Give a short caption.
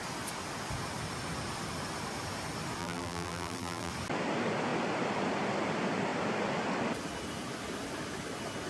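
Steady rushing of a waterfall and stream, an even noise that changes abruptly in level and tone several times.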